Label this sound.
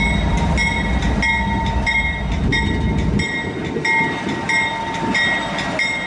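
freight locomotive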